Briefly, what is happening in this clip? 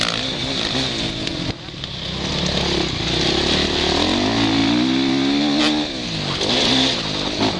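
Suzuki RM-Z450 motocross bike's single-cylinder four-stroke engine under hard riding, its pitch rising and falling over and over as the throttle opens and closes and the gears change, heard from the rider's helmet with a constant rush of wind over the microphone.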